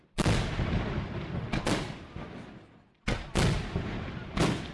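Aerial firework shells bursting: five loud bangs, two of them in quick succession just past the middle, each trailing off in a long echo.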